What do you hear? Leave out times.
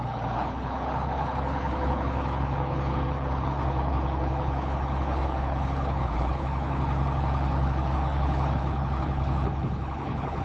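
A Case 2394 tractor's Cummins 504BDT six-cylinder turbo diesel engine running steadily, with a steady high whine over the engine note.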